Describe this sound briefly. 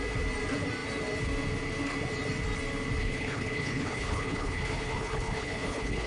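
Elegoo FDM 3D printer running mid-print: stepper motors driving the print head and bed, with cooling fans running. A steady high whine and a lower hum hold throughout over a busy low mechanical rumble.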